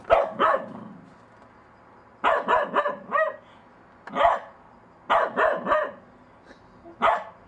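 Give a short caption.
Bedlington terrier puppy barking: a dozen or so short, sharp barks in bursts of one to four with brief pauses between, the wary barking of a puppy unsure of a snowman.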